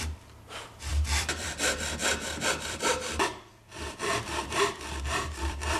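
Japanese pull saw rip-cutting along the grain of a thin, light wooden board: rapid, even strokes, with two brief pauses about half a second in and near the middle.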